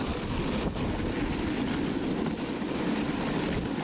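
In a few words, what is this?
wind noise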